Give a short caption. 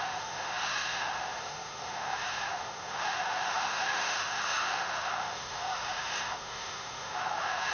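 Airbrush spraying thinned paint.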